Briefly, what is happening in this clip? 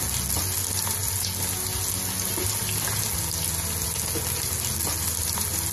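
Sliced onion sizzling as it fries in hot oil in a non-stick pot.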